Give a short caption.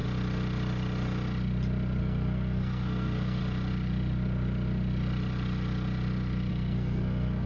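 Yamaha 3 hp two-stroke outboard motor running steadily, driving an inflatable boat along under way.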